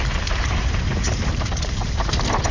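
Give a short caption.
Mountain bike descending a dry, rocky dirt trail at speed: tyres rolling and skidding on loose dirt, with frequent knocks and rattles from the bike over bumps.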